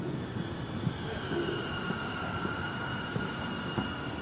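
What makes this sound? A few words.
wheel squeal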